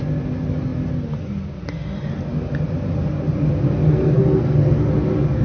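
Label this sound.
hum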